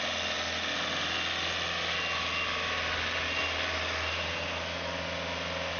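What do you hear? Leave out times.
John Deere 110 backhoe loader's diesel engine running steadily as the machine works its loader bucket and moves about.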